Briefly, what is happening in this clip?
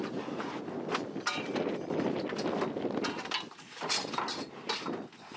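Bull moving in a steel cattle crush: repeated knocks and rattles of the bars and chain as it shifts and lifts its head, over a rough, dense background noise.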